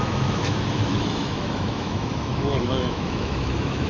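Steady city road traffic noise, a continuous hum of passing cars, with faint voices about three seconds in.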